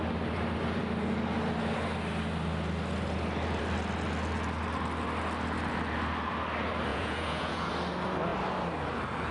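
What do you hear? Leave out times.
Busy road traffic close by: cars and trucks passing in a steady rush of tyre and engine noise.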